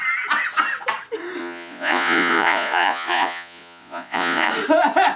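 A person coughing, sputtering and laughing in reaction to the foul taste of a Stinky Socks-flavoured Bean Boozled jelly bean. One long rough cough comes about one and a half seconds in, with another bout near the end.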